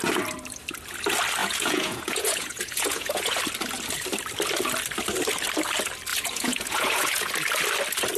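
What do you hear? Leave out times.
Hands sloshing raw chicken legs in a steel basin of water.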